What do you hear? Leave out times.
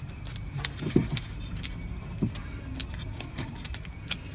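Nitrile-gloved hands kneading a stick of epoxy metal filler putty and pressing it onto a small metal bracket: faint crinkling of the gloves and many quick small clicks of handling, over a steady low hum.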